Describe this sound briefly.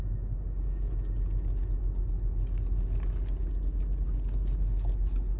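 Steady low rumble of the party boat's engine.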